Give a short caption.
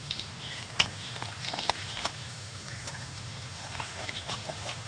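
Macaques eating fruit close by, with scattered wet smacks and clicks of chewing and handling over a low steady hum.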